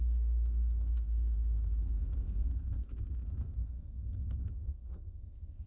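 Low road rumble of a car driving on a wet road, heard from inside the cabin, easing off near the end as the car slows, with scattered faint ticks.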